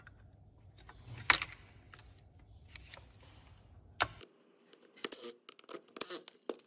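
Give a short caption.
Light clicks, taps and scrapes of plastic and metal parts being handled as screws are backed out of a Makita DHS680 circular saw's plastic motor housing and the housing is lifted off.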